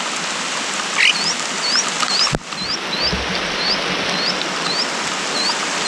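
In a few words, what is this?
rain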